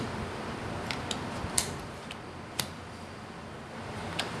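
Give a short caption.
Cigano (Lenormand) cards being drawn one at a time from a deck and laid down on a cloth-covered table: about eight short, sharp card snaps and flicks, spaced unevenly, over a steady low hiss.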